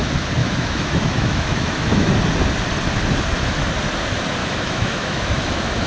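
River rapids rushing steadily over rock ledges, with wind gusting on the microphone.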